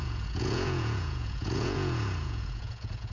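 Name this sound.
motorcycle engine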